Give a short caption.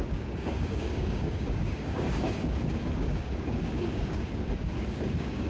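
Freight cars rolling past close by at speed.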